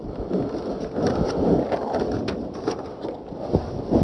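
Handheld whiteboard eraser rubbing back and forth across a whiteboard, wiping off marker writing, with a few knocks of the eraser against the board.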